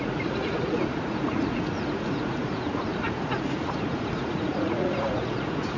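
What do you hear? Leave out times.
Farmyard ambience: chickens clucking and birds calling over a steady outdoor hiss.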